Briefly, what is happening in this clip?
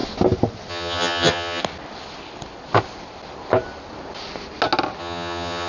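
Wooden beehive parts and beekeeping tools being set down.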